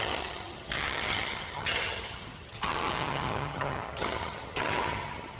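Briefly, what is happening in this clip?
Badminton rackets striking a shuttlecock in a singles rally.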